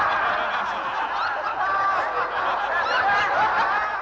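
A theatre audience laughing, many voices at once in a steady mass of laughter.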